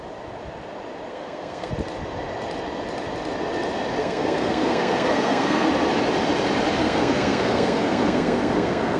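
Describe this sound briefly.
Class 47 diesel locomotive 47818, with its Sulzer twelve-cylinder engine, and an inspection saloon passing at speed.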